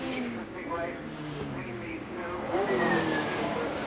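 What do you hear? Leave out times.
Racing saloon cars passing at speed with their engines at high revs, the engine pitch falling as they go by.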